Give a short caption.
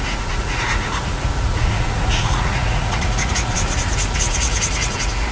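Stampin' Blends alcohol marker nib scratching across cardstock in quick back-and-forth colouring strokes. The strokes come in runs with short pauses.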